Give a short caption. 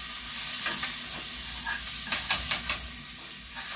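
Egg and mushrooms sizzling in a frying pan while a utensil stirs them, with light scrapes and taps on the pan.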